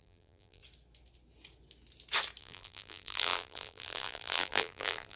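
Foil wrapper of a block of cream cheese being torn and peeled open, crinkling in irregular bursts from about two seconds in.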